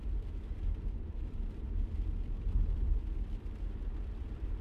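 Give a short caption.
Car driving, heard from inside the cabin: a steady low road rumble.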